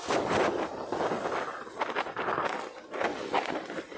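Crisp tissue Banarasi saree fabric rustling in irregular swishes as it is unfolded and spread out by hand.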